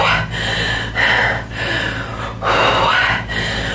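A woman breathing hard and audibly through lateral raises, one loud breath in or out after another, each a bit under a second long.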